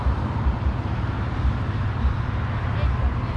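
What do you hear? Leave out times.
City street ambience: steady traffic noise with people talking, over a low, uneven rumble.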